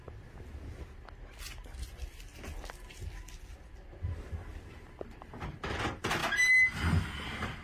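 Wooden trundle of a twin daybed being worked side to side and pushed into the frame: faint knocks and rubbing, then a louder scrape with a short high squeak near the end. The trundle is binding, grinding against the bed's wood, which the owner puts down to the wood being bent a little.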